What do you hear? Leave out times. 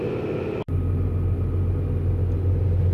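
Steady drone of a farm vehicle's diesel engine heard inside its closed cab.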